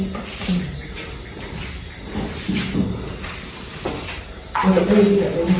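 Crickets chirping in a steady, continuous high-pitched chorus, with faint low voices now and then, most clearly near the end.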